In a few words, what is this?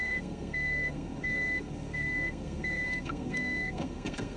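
car engine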